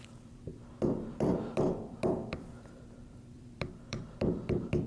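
Mallet tapping on a metal paint-sprayer pump assembly: about eleven sharp strikes in two runs, five roughly every half second starting about a second in, then six quicker ones near the end, each with a short metallic ring.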